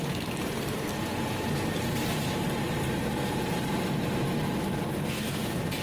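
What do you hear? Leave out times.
Electric paint mixer running steadily, its shaft churning a drum of thick white paint, with a continuous motor hum.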